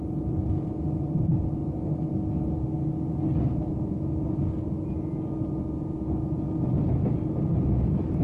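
Electric suburban train running along the track, heard from inside the carriage: a steady rumble of the wheels on the rails with a constant hum over it, and a couple of short clicks from the track.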